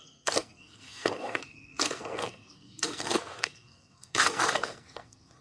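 Small trowel scraping and turning a dry mix of cement and gravelly sand in a basin, before any water is added. It goes in about six scraping strokes roughly a second apart.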